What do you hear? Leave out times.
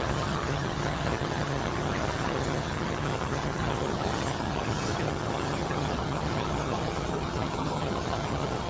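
Steady rushing outdoor ambient noise by open water.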